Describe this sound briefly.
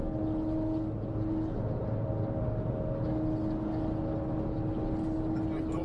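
Car engine accelerating.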